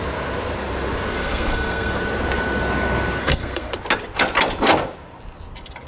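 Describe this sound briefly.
Steady background hum.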